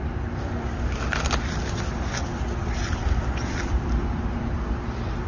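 A few soft footsteps and rustles on grass over a low, steady rumble and a faint steady hum.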